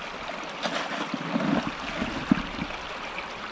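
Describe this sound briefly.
Stream water rushing steadily through an aluminium gold sluice box. Several spells of scraping and splashing come through it as gravel is scooped out of a bucket with a hand scoop and fed into the sluice.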